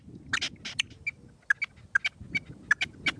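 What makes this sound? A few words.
partridge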